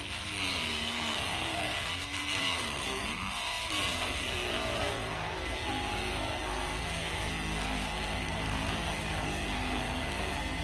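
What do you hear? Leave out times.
Cordless 20 V INGCO oscillating multi-tool running at a raised speed setting, its blade sawing through a hard durian husk. The buzz keeps rising and falling in pitch as the blade bites and eases, over a steady high whine.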